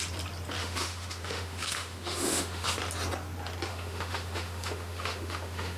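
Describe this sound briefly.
Close-miked biting and chewing of crispy lechon (whole roasted pig), a dense run of quick, crackly crunches from several mouths at once.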